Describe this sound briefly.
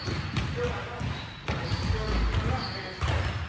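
Several basketballs bouncing irregularly on a gym floor as players dribble, the thuds overlapping throughout, with a few short high squeaks.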